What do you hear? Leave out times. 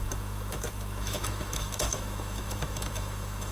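Typing on a laptop keyboard: irregular key clicks.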